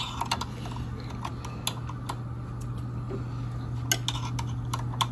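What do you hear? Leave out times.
Scattered, irregular light clicks and taps of machine parts being handled and fitted on an embroidery machine, over a steady low hum.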